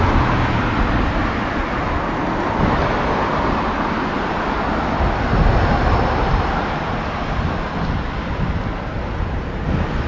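Steady street noise of road traffic on the adjacent road, with wind buffeting the microphone of a camera carried on a moving bicycle. The traffic sound swells at the start and again about halfway through.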